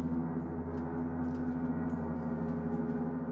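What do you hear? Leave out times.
Several large suspended gongs played together, a continuous shimmering wash of many overlapping ringing tones.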